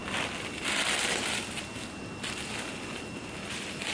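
Plastic cling film crinkling as it is handled and spread over a wooden cutting board, loudest about half a second in, then lighter crinkles.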